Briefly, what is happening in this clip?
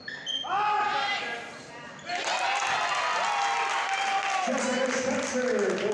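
Basketball being dribbled and bounced on a hardwood gym floor during game play.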